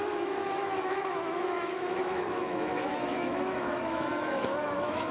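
Several dwarf race cars running laps on a dirt oval, their motorcycle engines revving hard, with the pitches of the different cars wavering up and down over each other.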